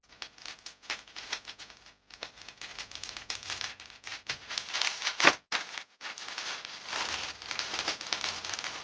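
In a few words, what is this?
plastic bag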